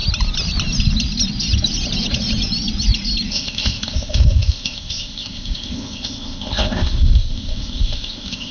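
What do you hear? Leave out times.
Nestling birds begging for food.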